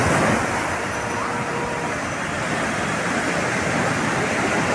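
Rough sea surf breaking on the shore: a steady rush of waves that swells about half a second in.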